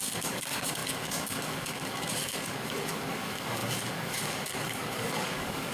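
Handling noise of PVC pipe and wires: scattered light plastic clicks and rustles as a white PVC pipe with electrical wires running through it is worked into a grey PVC fitting, with two sharper clicks at the start and about a second in.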